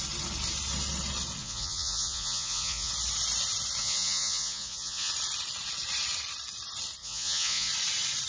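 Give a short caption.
Dry-aged tomahawk ribeye searing on a tallow-greased cast iron plate over a gas grill, with a steady sizzle of meat and fat frying against the hot iron.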